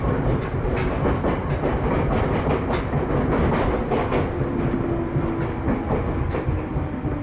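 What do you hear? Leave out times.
Ryutetsu 5000-series electric train running, heard from inside the car.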